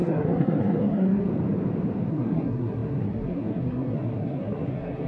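Boeing 747-8's jet engines running: a steady rushing noise that eases slightly in level.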